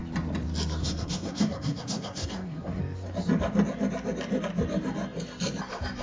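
Small steel file rasping back and forth across the end of a wooden strip held in a bench vise, in quick repeated strokes.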